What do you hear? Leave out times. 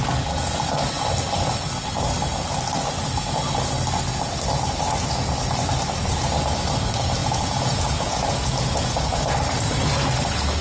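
Kitchen tap running in a thin, steady stream into a plastic basin in the sink, splashing evenly.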